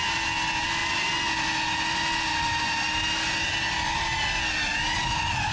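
Brushless motors and ducted propellers of a GEPRC Cinelog35 6S cinewhoop drone whining in flight, heard from the onboard camera. The pitch holds steady through most of it, then swoops up and down near the end as the throttle changes.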